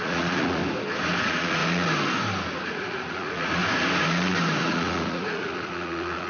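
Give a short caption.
2001 6.6 L Duramax LB7 V8 turbodiesel idling, freshly restarted after a fuel filter head replacement and air bleed.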